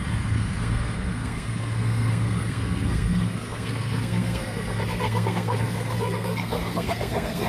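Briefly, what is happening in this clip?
A Cane Corso panting with its mouth open, in quick rhythmic breaths.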